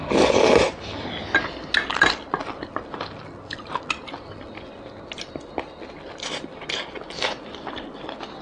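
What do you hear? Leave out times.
Close-miked eating sounds of a person chewing and biting braised basa fish and rice, with many short, sharp mouth clicks.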